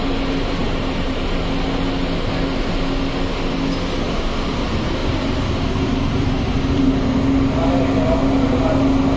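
Interior of a Pune Metro train car pulling away from a station: a steady rumble with a constant low hum, growing a little louder in the last few seconds as the train gathers speed.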